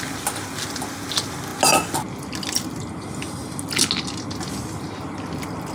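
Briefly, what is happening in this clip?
Home cooking sounds over a low steady hum: utensils clinking and tapping against pots and bowls.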